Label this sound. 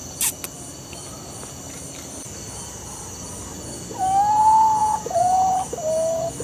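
potoo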